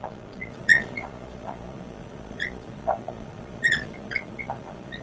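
Dry-erase marker squeaking against a whiteboard while writing: a string of short, high squeaks and chirps, the sharpest about a second in.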